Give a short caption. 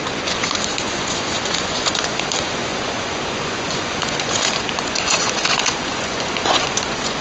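Thin paper wrapper being peeled by hand off the bottom of a steamed bun.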